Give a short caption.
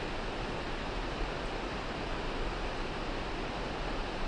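Creek water rushing over rocks: a steady, unbroken hiss of flowing water.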